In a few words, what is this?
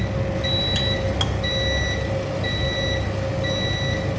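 timer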